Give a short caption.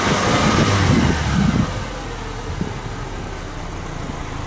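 Subaru Legacy Touring Wagon 2.5i's EJ25 2.5-litre flat-four, heard from behind at the exhaust, revved in neutral.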